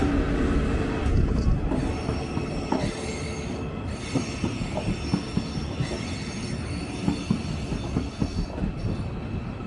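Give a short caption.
Deutsche Bahn ICE high-speed trains moving slowly along the platform tracks. There is a continuous low rumble under several steady high-pitched wheel squeals and scattered clicks over the rails.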